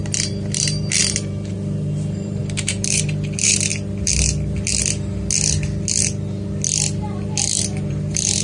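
Lucana Spin 40 spinning reel's mechanism turned by hand, making short rasping clicks. A few come at the start, then an even run of about two to three a second from about two and a half seconds in.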